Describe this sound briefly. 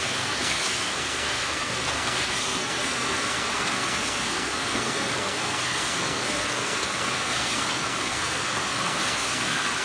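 Packaging line running: steady machine noise of a vertical form-fill-seal packing machine fed by a multihead weigher.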